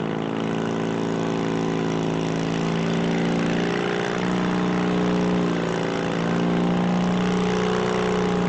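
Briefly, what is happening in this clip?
Garden tractor engine running hard under load as it pulls a weight-transfer sled down the track, growing louder as it approaches.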